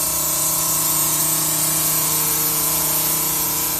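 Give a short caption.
Wireless sanitizer spray gun running and blowing out a fine mist: a steady hiss over a steady motor hum.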